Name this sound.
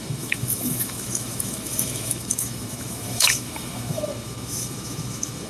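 sipping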